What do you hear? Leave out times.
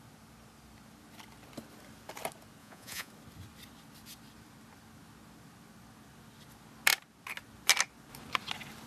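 Handling noise from a camera and a cardboard lens box.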